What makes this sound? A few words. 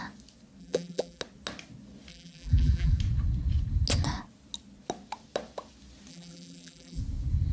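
hand on microphone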